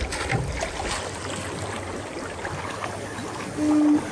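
River water rushing and lapping against the side of a small fishing boat, with a few small splashes. A brief low hum sounds about four seconds in.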